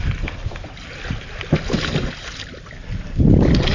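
Wind buffeting the microphone over open water during a fish fight from a boat, with a louder rush of noise in the last half second.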